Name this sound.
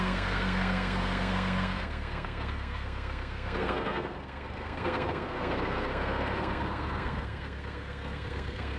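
tractor engine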